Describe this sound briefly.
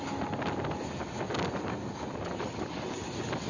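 WAG-7 electric locomotive hauling a long rake of BCNA covered freight wagons.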